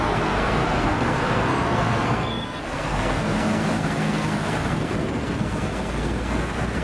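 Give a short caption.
City street traffic.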